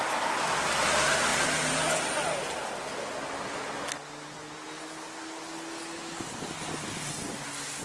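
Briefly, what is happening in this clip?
Scania coach driving past close by on a city street.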